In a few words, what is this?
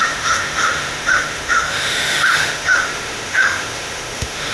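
crow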